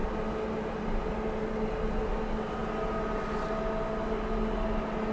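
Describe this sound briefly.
2TE116 twin-section diesel locomotive's 16-cylinder diesel engines droning steadily under load as it hauls a freight train up a grade, a hum of several held tones over a low rumble.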